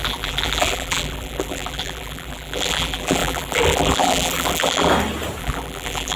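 Scattered knocks and dull thuds from oil palm fruit bunches being speared with loading poles and thrown up onto a truck's load, the loudest clusters a little past the middle.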